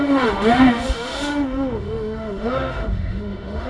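Motor and propeller of an AJ Aircraft 61-inch Slick RC aerobatic plane droning in flight, its pitch rising and falling as the throttle changes through the manoeuvres, with a louder, higher burst about half a second in.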